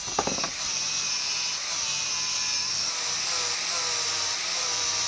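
Electric angle grinder switched on with a click, running up to speed and then cutting into a rusted, seized steel screw head, its whine dipping and rising as the disc bites into the metal.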